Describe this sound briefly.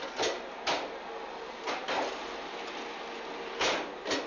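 High-pressure hydraulic fly ash brick making machine running.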